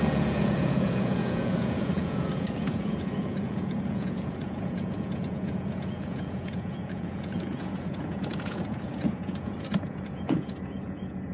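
The 1964 cabriolet's engine running at low speed and slowly quieting as the car rolls slowly over gravel, the tyres crunching with many small sharp clicks and pops. The engine cuts off at the very end.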